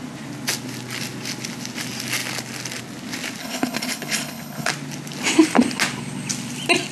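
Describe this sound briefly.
Plastic bubble wrap crinkling under a cat's paws and a hand, with scattered sharp pops and clicks.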